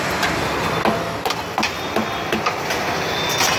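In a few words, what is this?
spatula on griddle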